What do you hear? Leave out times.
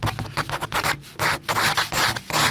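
Pencil shading on textured drawing paper.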